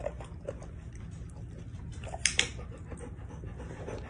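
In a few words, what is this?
dog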